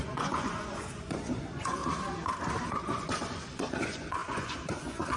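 Pickleball paddles hitting the plastic ball in a quick rally: about ten sharp hits, roughly every half second, echoing in a large indoor hall with several courts in play.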